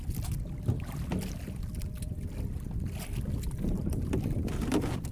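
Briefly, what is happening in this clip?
Wind rumbling on the microphone aboard a small fishing boat at sea.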